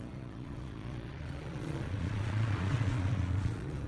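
A motor vehicle going past, its engine and road noise swelling to a peak about three seconds in and then easing off.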